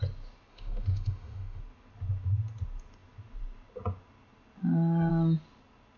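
Computer mouse clicks and keyboard key presses, among them a Ctrl+Z undo, mixed with dull low thumps from desk handling. About four and a half seconds in comes a brief steady hum lasting under a second.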